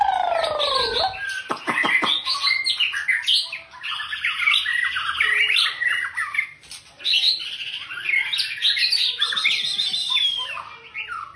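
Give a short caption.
Male white-rumped shama singing: a long run of quick, varied whistled phrases.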